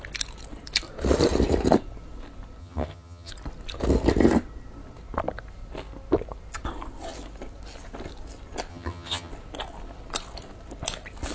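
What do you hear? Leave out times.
Crunching bites into crisp fried dough cakes and chewing.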